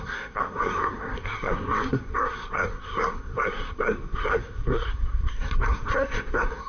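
German shepherd barking in a rapid, steady string of about three barks a second, a drive bark at a decoy holding a bite sleeve while the dog is held back by its collar in protection training.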